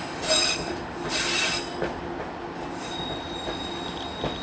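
Steel wheels of a narrow-gauge train squealing against the rails in three short bursts, over the steady rumble of the rolling passenger car. A thin high squeal holds from about three seconds in.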